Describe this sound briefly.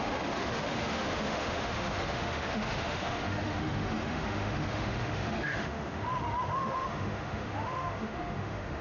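Steady rushing noise of heavy rain and floodwater on a flooded street, with cars ploughing through deep water and throwing up spray.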